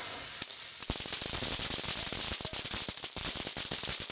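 Ground fountain firework spraying sparks with a steady hiss, breaking about a second in into a dense run of rapid crackling pops.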